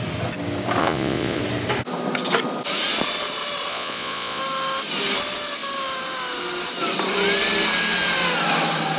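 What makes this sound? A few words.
angle grinder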